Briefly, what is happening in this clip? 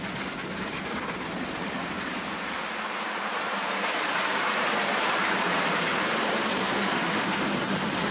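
Three-cylinder Merchant Navy class steam locomotive 35028 Clan Line approaching under steam with its train.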